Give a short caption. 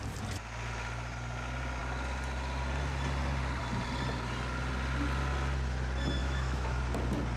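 Coach engine running steadily on the road.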